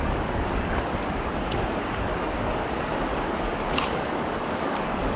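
Steady rushing of a fast mountain stream running high with snowmelt, with a few light clicks on top, the sharpest about four seconds in.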